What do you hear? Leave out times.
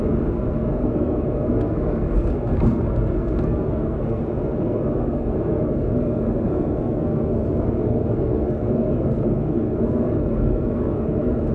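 Steady road and engine noise inside a car cruising on an expressway: an even low rumble with a faint steady hum.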